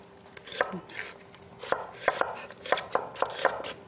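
Kitchen knife slicing an onion into strips on a wooden cutting board: sharp knocks of the blade on the board, one just under a second in, then a quick, uneven run of them from about two seconds in.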